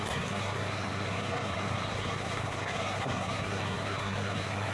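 Steady low background hum with a few faint, short taps scattered through it.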